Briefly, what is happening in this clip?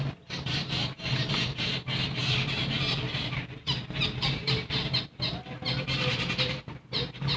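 Eating by hand: fingers mixing rice on a brass plate and chewing, in short irregular bursts with brief gaps.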